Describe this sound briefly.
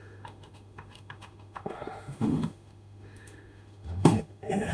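A small metal tool scraping and clicking against leaked, corroded batteries and powdery crust in a camera's plastic battery compartment, in quick irregular ticks.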